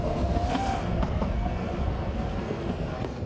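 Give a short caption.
Narrow-gauge steam train running, heard from an open wagon: a steady rumble and clatter of wheels on the track.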